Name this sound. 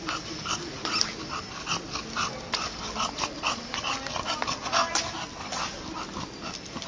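dog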